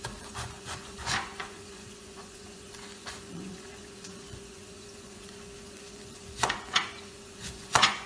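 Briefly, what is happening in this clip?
A kitchen knife cuts a head of cabbage on a plastic cutting board.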